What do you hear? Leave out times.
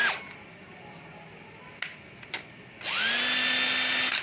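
Cordless drill-driver motor run in trigger bursts. Each burst whines up in pitch and winds back down: two short ones first.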